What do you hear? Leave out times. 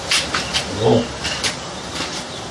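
Low transformer hum from the 2 kV microwave-oven-transformer supply, with a fading high whine, as it drives a CFL ballast whose capacitor has just blown.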